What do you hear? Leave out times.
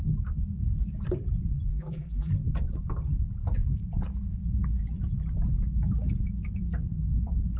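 Small waves lapping and splashing against the side of a small fishing boat, many short irregular splashes over a steady low rumble.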